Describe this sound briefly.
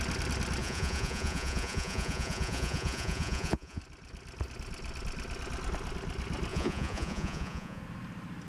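Small go-kart engine running hard close to the microphone, with a strong low buzz.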